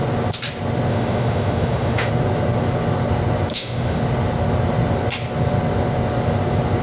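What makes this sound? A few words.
clicks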